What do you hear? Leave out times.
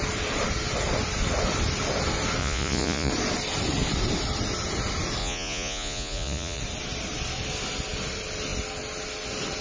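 A jet of water spraying hard onto a car's side body, wheel and footboard, a steady hissing splash.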